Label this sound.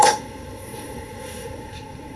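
knock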